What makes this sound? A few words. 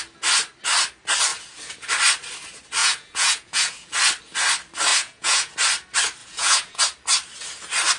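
sandpaper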